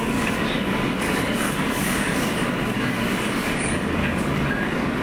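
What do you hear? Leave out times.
Interior running noise of an R143 subway car on the L line as the train slows into a station: a loud, steady low rumble of wheels and car.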